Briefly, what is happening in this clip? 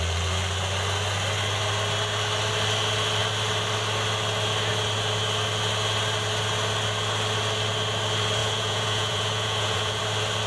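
Truck-mounted borewell drilling rig running steadily under load as it drills, with dust and water blowing out of the bore.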